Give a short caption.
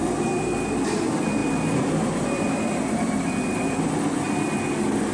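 5-axis CNC router running through axis moves without cutting: the drive motors whine, sliding up and down in pitch as the gantry and spindle head traverse and swivel.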